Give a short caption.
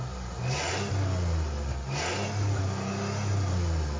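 Mercedes-Benz ML320 W163's 3.2-litre V6 heard at the twin tailpipes of a home-made split exhaust.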